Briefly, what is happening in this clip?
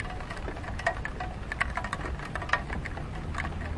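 Light rain on a clay tile roof.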